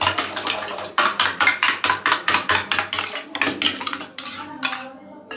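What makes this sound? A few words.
egg beating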